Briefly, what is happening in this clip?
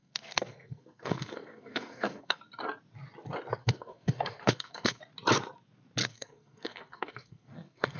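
Dry sticks being snapped and handled: a run of irregular sharp cracks with rustling between them.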